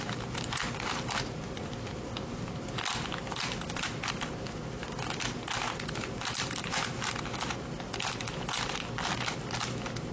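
Plastic Rubik's Cube being turned by hand: an irregular run of sharp clicks and clacks as the layers are twisted, coming in quick clusters with short pauses between them.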